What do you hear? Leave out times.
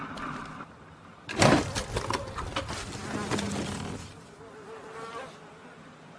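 Wooden planks and debris knocking and scraping as a pile is pulled apart.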